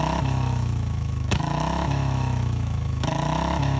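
Royal Enfield Bullet single-cylinder engine, fitted with a short chrome silencer, revved in repeated throttle blips at a standstill, about one every second and a half. A sharp crack follows two of the blips, about a second and a half and three seconds in: exhaust pops the rider is trying to set off.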